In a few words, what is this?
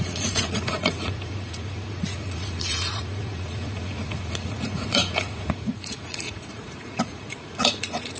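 food preparation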